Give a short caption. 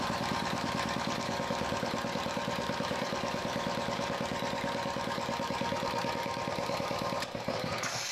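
1967 Kellogg-American 5 hp belt-driven piston air compressor running with a fast steady pumping beat.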